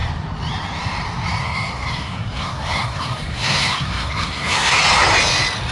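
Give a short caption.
Losi 8IGHT-E 4.0 electric RC buggy running on asphalt, its motor whining up and down in pitch as it accelerates and slides through turns.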